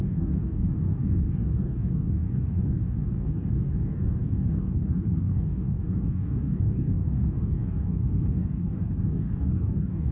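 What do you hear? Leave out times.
Cabin noise of a Boeing 787-10 climbing out after takeoff: a steady low rumble of jet engines and airflow.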